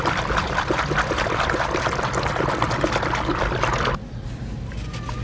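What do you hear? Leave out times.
Hands squeezing and crumbling fine sand in a basin of foamy water: a dense wet crackle of popping bubbles and gritty squelching.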